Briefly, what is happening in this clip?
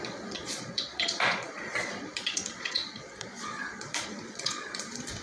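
Mustard seeds crackling in hot oil in a kadai: scattered, irregular sharp pops over a faint sizzle as the seeds begin to splutter, the tempering stage.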